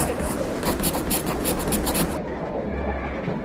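Pencil writing on paper: a quick run of scratchy strokes that stops about two and a half seconds in.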